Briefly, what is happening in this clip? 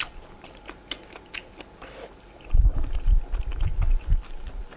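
Close-miked eating of tteokbokki with melted cheese: wet chewing with soft low thumps in several runs.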